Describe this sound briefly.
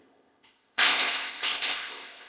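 Air rifle shots: four sharp cracks, each trailing off in a long echo off the walls of an indoor range.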